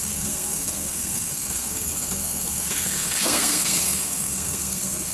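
Compressed gas hissing through a refrigerator's coiled copper capillary tube as the tube is blown clean: a steady hiss, with one short, louder gust about three and a half seconds in.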